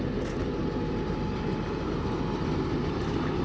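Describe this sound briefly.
John Deere 7830 tractor's 6.8 L diesel engine running steadily, with an even, unchanging drone.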